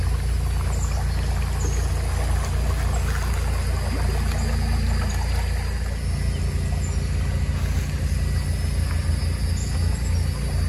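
Electric trolling motor running steadily, pushing a small wooden poling skiff along the water, heard as a constant low hum and rumble.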